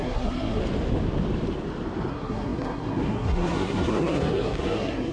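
Surf breaking on the shore, with wind buffeting the microphone: a steady rushing noise that swells about three to four seconds in.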